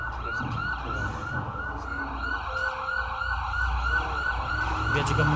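An emergency-vehicle siren sounding in a rapid yelp, its pitch rising and falling about four times a second, over a low rumble.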